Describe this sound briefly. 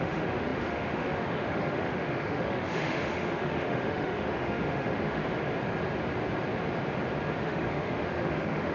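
Steady hum and rush of an E7-series Shinkansen train standing at the platform.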